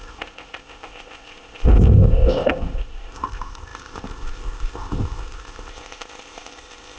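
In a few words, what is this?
speargun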